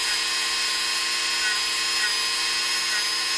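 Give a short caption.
Handheld rotary tool running at steady high speed with a small wheel, buffing light rust off a small steel sewing-machine part; a steady whine.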